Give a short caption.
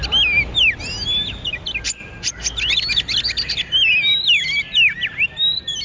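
Oriental magpie-robin (kacer) singing in a fast, varied stream of whistles and chattering notes that sweep up and down, with short gaps between phrases.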